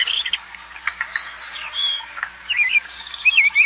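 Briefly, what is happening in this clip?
Small songbirds chirping and calling around a backyard feeder: many short, sharp chirps and quick chip notes in irregular clusters, over a faint steady high hiss.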